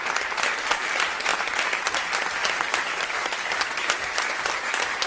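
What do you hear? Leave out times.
Audience applauding steadily after a concert-band performance.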